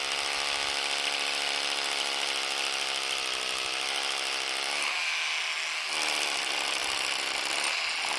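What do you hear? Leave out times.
Cordless rotary hammer drill boring a 14 mm hole through a concrete driveway slab, running steadily under pressure.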